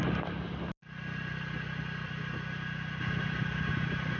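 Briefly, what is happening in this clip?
Motor scooter engine running steadily at riding speed.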